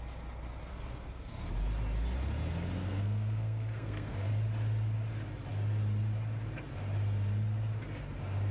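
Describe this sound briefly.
Detroit Diesel 60 Series 12.7-litre engine heard from inside the truck's cab, pulling as the driver works through the gears of the 18-speed Eaton Fuller Road Ranger transmission.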